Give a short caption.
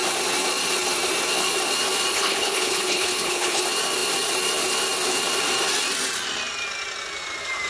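Electric motor and cutting wheel of a repaired KPT KC 355+ 14-inch cut-off machine running free at full speed with a steady high whine.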